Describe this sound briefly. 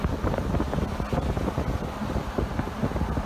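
Riding inside a moving vehicle.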